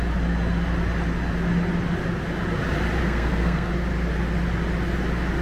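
Toronto Line 4 subway train moving slowly along the station platform, giving a steady low electric hum with a droning tone over a wash of running noise.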